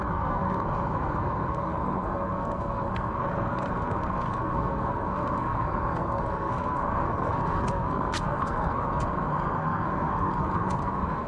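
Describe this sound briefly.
Onewheel XR electric board in motion: the hub motor gives a steady whine that drifts slightly up and down in pitch, over a low rumble from the ride, with scattered sharp ticks.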